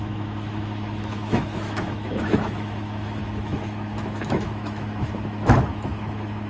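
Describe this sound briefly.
Mack LR rear loader garbage truck engine idling steadily. Over it come repeated knocks and clattering bangs as plastic garbage carts are tipped and banged out into the rear hopper.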